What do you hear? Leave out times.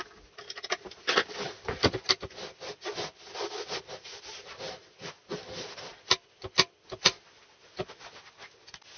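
Gloved hands fitting a thin curved sheet-metal cover onto a small MDF box, making irregular light taps, clicks and scrapes of metal and wood being handled.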